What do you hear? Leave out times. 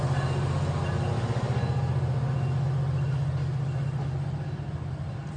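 Metrolink commuter train with an MP36 diesel locomotive running past and away.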